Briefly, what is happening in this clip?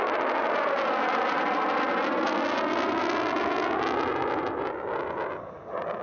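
Loud jet noise from a Boeing EA-18G Growler's twin General Electric F414 turbofans as it makes a close pass.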